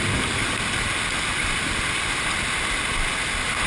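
Steady low rumble of wind and movement on a body-worn camera's microphone, with a single sharp click near the end.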